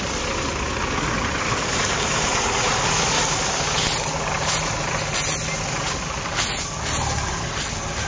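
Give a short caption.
GAZ-66 off-road truck's engine working hard as the truck churns through snow and mud.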